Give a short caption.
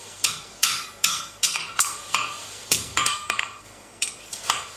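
Hand hammer striking a red-hot rod as it is curled into a ring over a pointed horn stake (bick) on the anvil.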